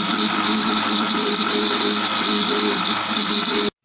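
Electric blender motor running steadily at speed, blending eggs, vinegar and oil into mayonnaise; the sound cuts off abruptly near the end.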